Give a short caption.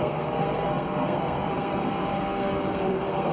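Scania K280 city bus with its DC09 five-cylinder diesel and ZF Ecolife automatic gearbox, heard from inside the passenger cabin while driving: steady engine and road noise with a held whine that fades and returns at a slightly different pitch a few times.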